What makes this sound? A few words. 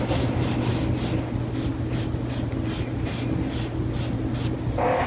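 pastel applicator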